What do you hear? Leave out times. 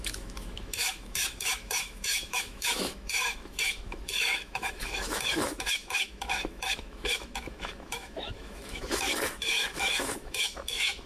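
Close-miked slurping and sucking of sauce-coated noodles straight off a plate.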